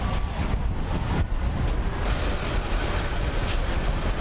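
City street traffic noise: a steady low rumble of vehicles on the road.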